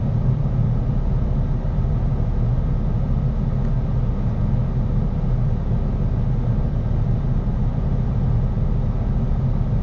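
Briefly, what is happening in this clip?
Steady low rumble of a bus heard from inside its cabin.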